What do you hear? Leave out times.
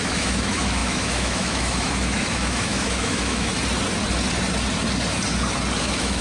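Free-flowing hot spring water pouring steadily from a stone basin into an indoor bath, a continuous rushing splash with a deep low rumble and no breaks.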